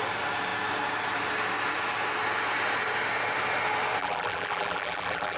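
Bombardier CRJ-200's twin rear-mounted turbofan engines running at taxi power: a steady whining rush with thin, high whistling tones, growing slightly louder as the jet taxis nearer.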